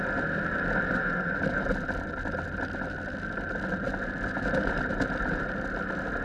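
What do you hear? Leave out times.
Off-road race vehicle's engine running steadily under way over a rough dirt course.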